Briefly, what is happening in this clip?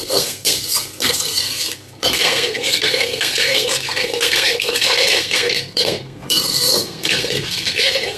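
Metal slotted spoon stirring thick, wet semolina-and-gram-flour halwa batter in a metal wok, scraping and clinking against the pan in uneven strokes.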